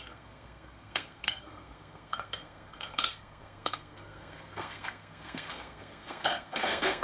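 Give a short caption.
Cordless drill-driver running in repeated short bursts as it drives screws through a slotted metal wall rail.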